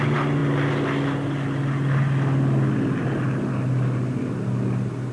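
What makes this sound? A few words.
engine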